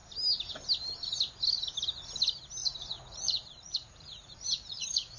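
A brood of newly hatched chicks peeping: a dense, continuous stream of high peeps, each sliding downward in pitch, several overlapping every second.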